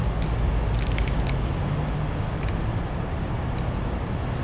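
Steady low rumble of urban night background noise, with a few faint clicks about a second in and again about two and a half seconds in.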